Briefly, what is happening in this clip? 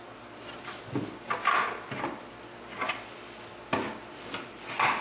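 Scattered knocks and bumps on a wooden kitchen cabinet as a toddler climbs and shifts about inside it, knocking against the shelf and door; about six knocks.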